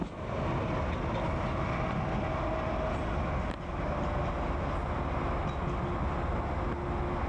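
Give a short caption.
Amtrak passenger train pulling out.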